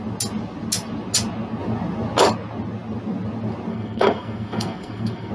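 Casino chips clicking together as they are picked up off a craps table layout: about six sharp, separate clicks at uneven spacing, the loudest about two seconds in. A steady low hum runs underneath.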